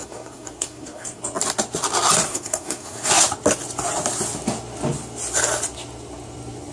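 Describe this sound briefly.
Cardboard box being opened by hand: scattered clicks, scrapes and taps of cardboard and packing tape.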